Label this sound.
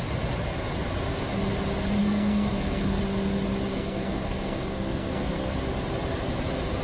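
wind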